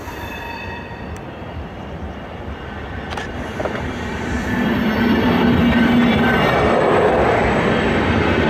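SBB push-pull passenger train of EW IV coaches, led by its driving trailer, running past on the rails. The rolling noise of the wheels grows louder from about three and a half seconds in as the train reaches the microphone, with a steady hum under the rumble as the coaches go by.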